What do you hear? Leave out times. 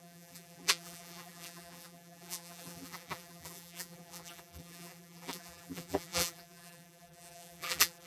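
Carbon crossbow bolts being worked out of a dense foam target and the target handled.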